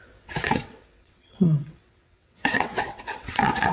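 Stacked gold-tone bangles and bracelets clinking and jangling against each other as the wrist moves, a dense run of sharp metallic clicks starting about two-thirds of the way in. Before that there is a brief soft hum of a voice.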